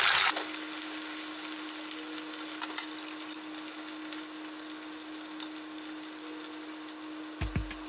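Chicken pieces sizzling in shallow oil in a frying pan, a steady frying hiss over a faint steady hum. A few light clicks of chopsticks come around the middle, and several low knocks near the end as pieces are lifted out onto a metal wire rack.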